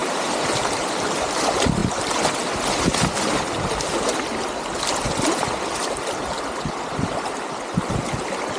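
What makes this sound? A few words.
river rapids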